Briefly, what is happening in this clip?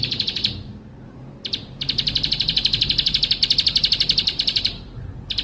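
Plain prinia (ciblek) singing a rapid, high, buzzing trill in repeated bouts separated by short pauses.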